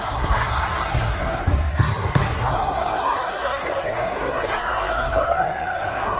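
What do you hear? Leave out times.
Dodgeballs bouncing and smacking on a hardwood gym floor and walls: many sharp, irregular impacts that echo in the large hall, over players' shouting voices.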